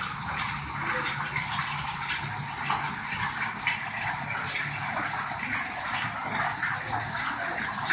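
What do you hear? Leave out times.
Floodwater from a damaged fire sprinkler gushing steadily, pouring and splashing into a plastic bin and across a flooded stairwell floor.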